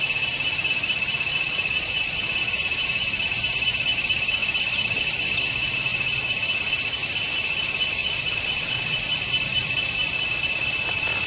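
Insect chorus trilling steadily and without pause, one shrill tone and one very high one held throughout.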